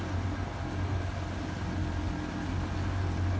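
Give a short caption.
A small boat's motor runs steadily as a low drone.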